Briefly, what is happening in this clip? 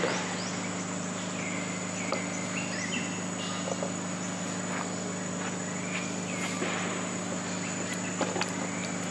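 Outdoor ambience dominated by a steady high-pitched insect drone, with a steady low hum underneath.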